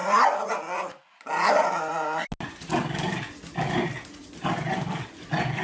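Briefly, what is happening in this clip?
A small terrier making long, drawn-out growling vocalizations with short pauses between them.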